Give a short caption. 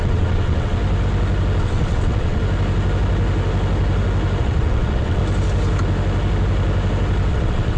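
Bobcat skid steer's diesel engine running steadily, close by.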